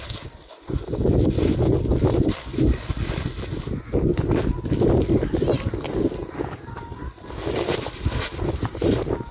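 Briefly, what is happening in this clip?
Footsteps on dry, stony ground and leaves in an irregular shuffle.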